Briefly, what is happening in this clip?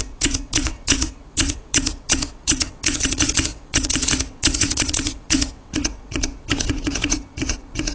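Cherry MX Blue clicky switch on a switch tester pressed over and over, a sharp click with each press.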